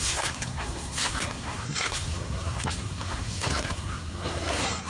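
Floodwater sloshing and splashing in irregular bursts as a person wades through it at the edge of a submerged ditch.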